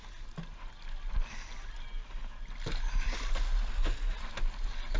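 Water splashing and sloshing against the side of a fishing boat over a low steady rumble, with a few sharp knocks.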